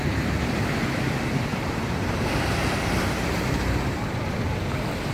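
Small waves washing onto a sandy beach, a steady hiss of surf, with some wind on the microphone.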